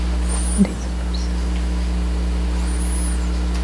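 Low steady electrical hum with no speech. A faint click comes about a second in, and two faint high-pitched warbling chirps come, one near the start and one about three seconds in.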